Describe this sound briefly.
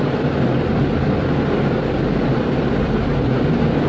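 Steady rumbling background noise with a faint low hum, even in level throughout, with no distinct hammer strikes.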